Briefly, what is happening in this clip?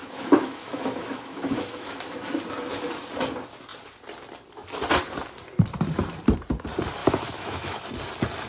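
Clear plastic bag crinkling and rustling as it is handled and filled with small medical supplies, with scattered clicks and knocks. It is busiest for the first two-thirds and quieter.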